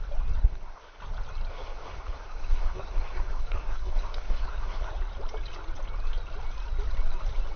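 Steady sound of river water flowing past grassy banks, an even wash of noise over a low rumble.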